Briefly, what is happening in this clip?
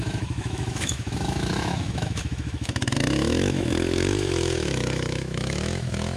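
Pit bike engines: a fast, even putter at low revs.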